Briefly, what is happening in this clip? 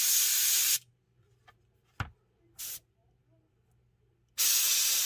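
Master airbrush spraying paint in on-off bursts of hiss, the trigger pulled and released.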